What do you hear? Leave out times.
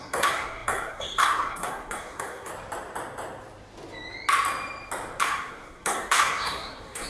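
Table tennis rallies: the ball clicking off the paddles and the table top in quick runs of alternating hits. There are short pauses between points.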